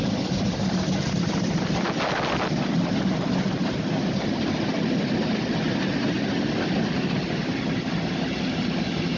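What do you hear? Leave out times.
Two steam trains working hard up a steep incline side by side, heard from an open carriage window: the exhaust of the locomotives mixed with the steady running of wheels on rail.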